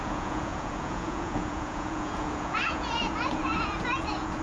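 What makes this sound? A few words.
toddler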